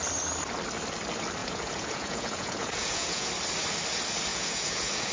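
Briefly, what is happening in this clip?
Fish curry simmering in a non-stick pan, a steady watery bubbling.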